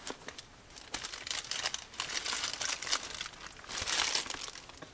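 Soft drawstring goggle bag rustling and crinkling as hands work a pair of snowmobile goggles out of it. The rustling comes in uneven bursts, sharpest just after the start and again about four seconds in.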